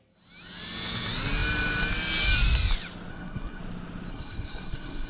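DeWalt cordless drill drilling into a thin black pad. Its motor whine builds and wavers in pitch, breaks off sharply about two and a half seconds in, then runs on more steadily.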